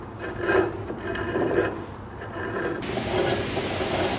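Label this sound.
drill press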